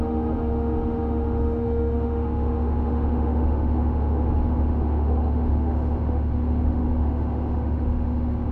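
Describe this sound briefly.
Cummins ISL diesel engine and Allison automatic transmission of a 2003 New Flyer D40LF transit bus, heard from inside the bus, accelerating from low speed.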